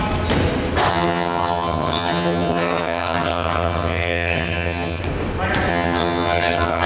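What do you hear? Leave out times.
A basketball bouncing on a gym floor during live play, with players' voices calling out, echoing in a large gymnasium.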